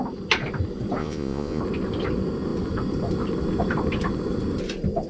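A sharp click, then another about a second later, followed by a steady low rush: a gas burner lit and burning under a pan of oil heating for frying fish.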